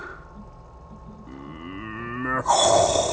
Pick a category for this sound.
Sound effects > Human sounds and actions